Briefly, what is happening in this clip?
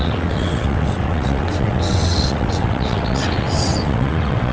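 Outdoor ambience.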